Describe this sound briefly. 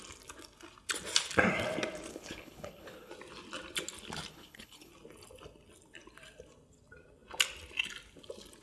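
Close-miked eating sounds from several people: wet chewing and lip smacks on fried chicken and battered fried squid, many short clicks in quick irregular succession, with a few louder, breathy sounds.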